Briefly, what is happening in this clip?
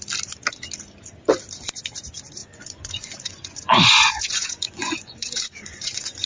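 Plastic wrappers of Cadbury Perk chocolate bars crinkling and tearing as they are unwrapped by hand: a long run of faint, dense, scratchy crackles.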